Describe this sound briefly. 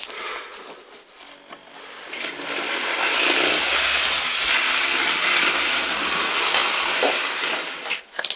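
Small electric motor of a Hornby 0-4-0 model locomotive running, with its wheels rattling along the track.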